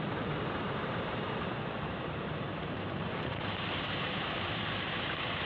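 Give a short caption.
Heavy truck and backhoe loader engines running as vehicles creep past on a muddy road.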